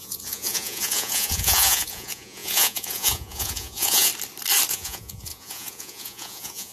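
The wrapper of a 1990-91 Pro Set hockey card pack being torn open and crinkled by hand, with sharp crackles between about two and a half and four and a half seconds in, then quieter rustling as the cards come out.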